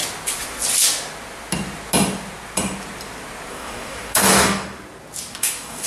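Hammer blows on a socket used as a drift, driving the centre bushing out of a moped's rear sprocket carrier hub: several sharp metal strikes at irregular intervals, the loudest about four and a half seconds in, followed by ringing.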